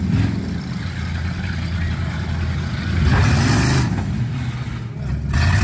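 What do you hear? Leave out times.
V8 engines of demolition derby cars running hard and revving.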